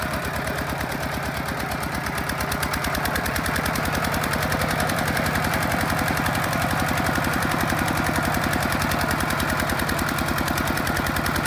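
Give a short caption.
The single-cylinder diesel engine of a Kubota two-wheel walking tractor running under load with a rapid, even chug as it pulls through mud and shallow water.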